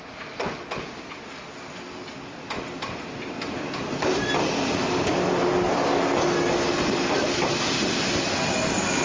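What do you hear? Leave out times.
A 115-series electric multiple unit passes close by, its wheels clattering over the rail joints.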